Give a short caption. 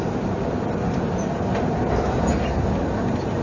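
MTR C-train metro car heard from inside as it pulls out of the station into the tunnel: steady running rumble of the train.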